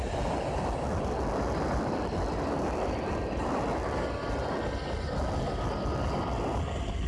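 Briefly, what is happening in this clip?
Distant rocket launch rumbling.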